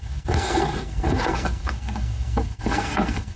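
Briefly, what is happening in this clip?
Cardboard board-game box being handled on a wooden floor: lifted, turned over and set down, with scraping and rubbing of cardboard and several sharp knocks.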